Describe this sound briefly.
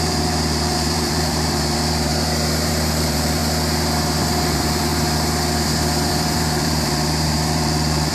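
Nilfisk CR2250 compact sweeper running at a steady pace while it works, an even engine hum under a constant high whine.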